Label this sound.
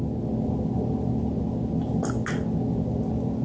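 mouth clicks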